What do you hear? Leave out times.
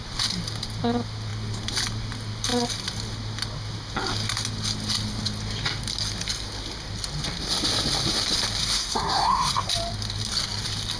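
Barred Rock hen dust bathing: dry dirt scratching and scattering in short spells as she rolls and flicks dust into her feathers.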